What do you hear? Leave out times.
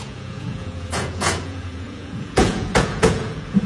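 Barista's equipment knocking and clattering at an espresso machine: scattered sharp knocks.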